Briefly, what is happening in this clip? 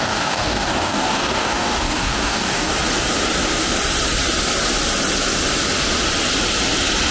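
Fountain water falling in a tall cone from a ring of jets and splashing into its basin: a steady rushing spray.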